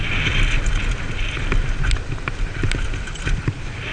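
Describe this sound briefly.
Downhill mountain bike running fast down a rough dirt and rock trail: a steady rumble and rattle of tyres and bike over the ground, broken by sharp knocks from hits.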